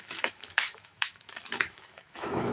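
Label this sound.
gym chalk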